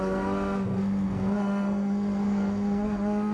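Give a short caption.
Renault Clio Cup race car's four-cylinder engine at full load, heard from inside the cockpit: its note climbs steadily and drops sharply at each gear change, with dips where the car slows for corners.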